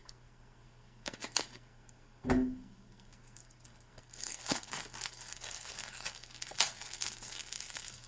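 Crinkling and tearing of packaging around a Blu-ray case being handled, with a single knock about two and a half seconds in.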